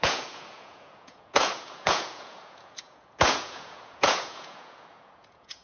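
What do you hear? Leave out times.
Handgun shots from several shooters firing on a line during pistol malfunction drills: about a dozen sharp bangs at irregular intervals, sometimes two close together, each trailing off in a short echo.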